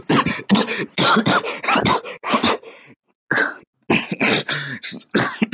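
A man coughing in a rapid string of short, harsh bursts, about three a second, with a brief break a little past halfway.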